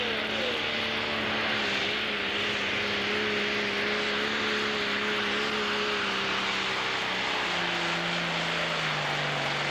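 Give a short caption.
Pro stock pulling tractor's diesel engine at full throttle dragging a weight-transfer sled.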